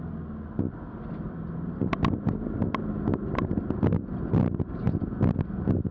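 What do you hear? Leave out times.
Off-road 4x4's engine running steadily, heard from inside the cab as it drives into a ford.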